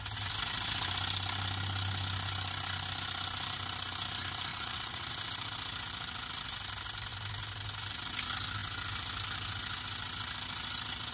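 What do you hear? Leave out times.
LEGO Technic pneumatic engine running on compressed air: a steady hiss of air through the valves and cylinders with a low rapid mechanical chatter as the propeller spins.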